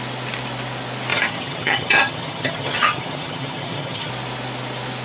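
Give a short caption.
A metal ladle clinking against the side of a metal saucepan while miso is worked into a shrimp-head broth.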